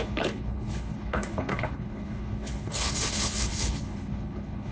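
A box of Morton coarse kosher salt being picked up and handled. There are a few light knocks and taps in the first two seconds, then a rubbing, scraping rustle about three seconds in.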